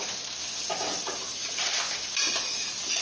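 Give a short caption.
Salmon fillets frying in butter and oil in a stainless steel pan, sizzling steadily while a spoon bastes them, with a few sharp clicks of the spoon against the pan.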